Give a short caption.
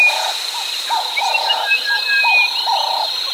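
Wildlife ambience.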